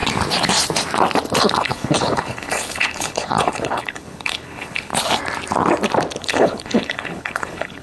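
Chihuahua eating ham: wet chewing and smacking with many quick mouth clicks, right up close to the microphone.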